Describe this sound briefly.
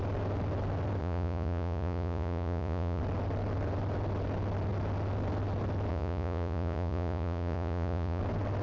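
Tecnam P92 light aircraft's engine and propeller running at a steady power setting, a constant loud drone with a deep hum and no changes in pitch.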